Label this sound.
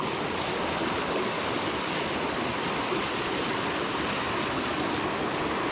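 stream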